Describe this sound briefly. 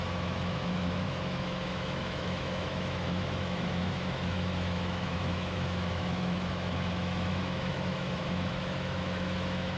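Sonalika DI-750 III tractor's diesel engine running steadily under load as it pulls a heavily loaded sand trolley through loose sand.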